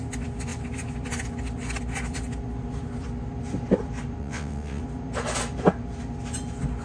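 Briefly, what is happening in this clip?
Kitchen handling sounds: a spoon stirring and tapping in a small cup, with scattered clinks and knocks of utensils against a steel bowl and a steel counter, over a steady low hum.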